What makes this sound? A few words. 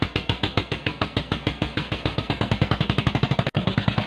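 tractor engine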